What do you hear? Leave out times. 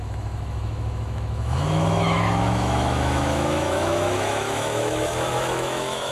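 Drag-strip launch.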